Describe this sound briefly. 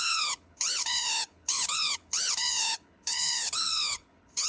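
Rubber squeeze toys squeaking over and over.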